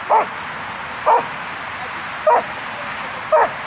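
A dog barking: four short barks, roughly a second apart.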